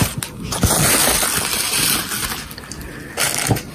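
Bubble wrap crinkling and rustling as it is handled, with a sharp knock right at the start and scattered crackles, loudest in the first second and a half.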